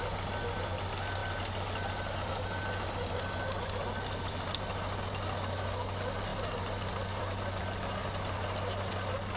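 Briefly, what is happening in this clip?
Wirtgen W2000 cold milling machine's diesel engine running steadily as it travels on its crawler tracks.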